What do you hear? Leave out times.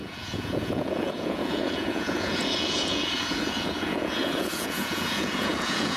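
Claas Jaguar 850 self-propelled forage harvester running under load as it chops grass and blows it into a trailer: a steady, heavy engine and machine drone.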